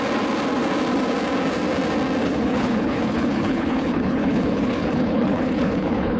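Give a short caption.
Dassault Rafale C's twin Snecma M88 afterburning turbofans, loud and continuous through a display manoeuvre with the afterburners lit. The noise sweeps slowly in pitch as the jet moves across the sky.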